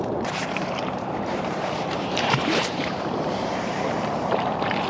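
Wind rushing across the microphone over open water, a steady noise, with a brief louder rush about two and a half seconds in.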